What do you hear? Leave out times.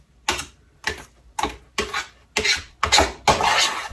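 Metal spoon scraping and tapping against a stainless saucepan while whipped body-butter cream is worked around the pan.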